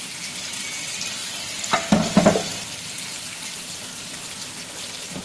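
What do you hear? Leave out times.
Sliced onions and green chillies sizzling steadily in a little oil in a frying pan over a very low flame.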